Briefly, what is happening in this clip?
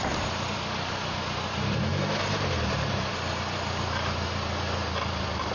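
Suzuki Jimny JB43 engine running at low revs as the 4x4 crawls over a rocky ledge, with the revs rising briefly a few times.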